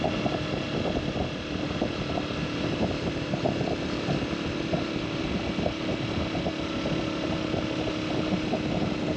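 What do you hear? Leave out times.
Motorcycle engine running steadily while being ridden, a continuous drone with one held tone.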